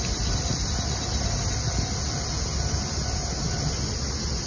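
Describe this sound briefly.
Nagaragawa Railway Nagara 300-series diesel railcar pulling away, its engine's low rumble slowly fading as it recedes. A steady high insect chorus runs underneath.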